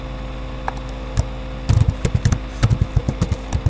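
Computer keyboard typing: a quick run of keystroke clicks starting about two seconds in, over a steady electrical hum.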